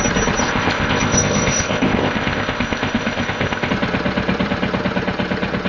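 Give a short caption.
Royal Enfield Classic 350's single-cylinder engine idling with a steady, even thump, the motorcycle standing still.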